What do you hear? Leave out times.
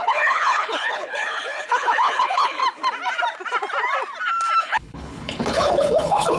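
A group of women laughing together, high-pitched overlapping laughter throughout.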